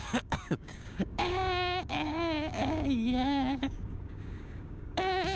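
A man sings a wordless tune, his pitch sliding and wavering, with a few quick swooping slides at the start. The tune drops away briefly about four seconds in, then resumes. Underneath, the steady noise of the Yamaha Bulldog 1100 motorcycle's engine and wind runs on.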